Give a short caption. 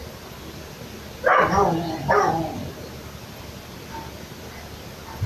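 A dog barking.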